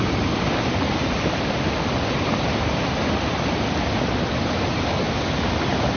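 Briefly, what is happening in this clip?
Steady rushing of river water pouring over a low weir's curved crest and churning white in the pool below.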